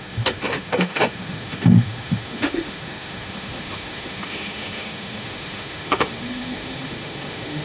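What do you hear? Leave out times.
Chicken curry (chicken pieces, peppers and mushrooms) sizzling steadily in a frying pan while being stirred with a wooden spoon.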